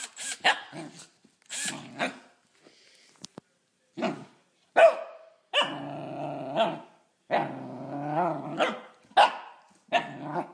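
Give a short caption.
Corgi puppy (Pembroke/Cardigan cross) barking over and over in short, sharp barks mixed with growls.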